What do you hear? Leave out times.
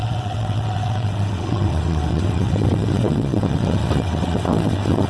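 Tuk-tuk's small engine running as the three-wheeler drives along, a steady low hum with knocks and rattles from the open cab.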